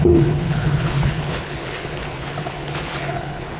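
A single sharp knock, a plastic paint bottle bumped against the table or the other bottles as it is picked up, then faint handling sounds.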